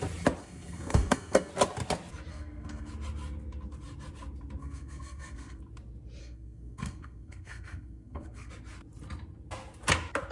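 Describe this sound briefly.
Kitchen handling sounds: a string of short clicks, knocks and clatter from a fridge door, knife, plastic cutting board and pans, with a knife scraping food off the cutting board into a pan.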